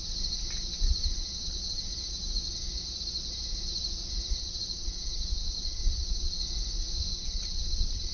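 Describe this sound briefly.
Crickets chirping in a steady, pulsing high-pitched chorus.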